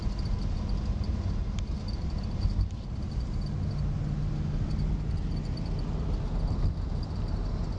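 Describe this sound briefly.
Engine and road noise inside a moving car's cabin on a wet highway.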